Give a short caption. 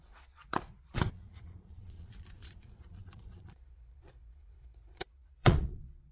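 Leather being handled, rubbed and creased by hand.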